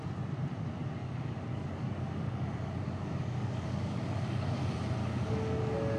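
A KiHa 183 diesel multiple unit coming in along the track, its engine rumble and running noise growing steadily louder as it approaches. Near the end a few thin squealing tones set in from its brakes as it slows for the station stop.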